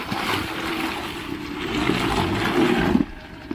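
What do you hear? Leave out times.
Golf cart churning through muddy ruts, tires splashing through mud and water.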